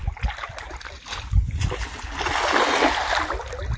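A cast net is thrown out and its weighted rim and mesh hit the water with a spraying splash that lasts about a second, about halfway through.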